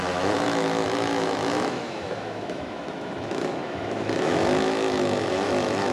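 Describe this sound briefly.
Electric-driven sawmill machinery in a pallet mill running loudly as wood is fed through.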